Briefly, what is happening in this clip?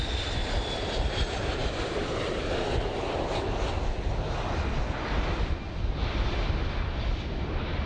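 Boeing 727 tri-jet on landing approach, passing low.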